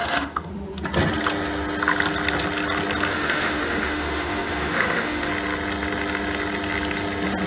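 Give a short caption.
Automatic bean-to-cup coffee machine running steadily as it dispenses coffee from twin spouts into a mug.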